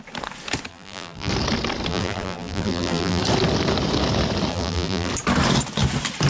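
A wheeled suitcase rolling over rough asphalt: a steady rumble for a few seconds. Near the end come several loud knocks and thumps as a door is opened.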